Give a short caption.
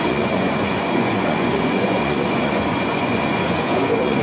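Steady bubbling and sizzling from a large kadai of hot oil deep-frying gulab jamun over its burner, with a couple of faint clicks.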